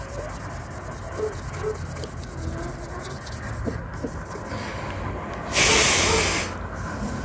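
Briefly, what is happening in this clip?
Cloth rubbing on a small metal hive-number plate, scrubbing off old marker ink with spirit; faint and scratchy.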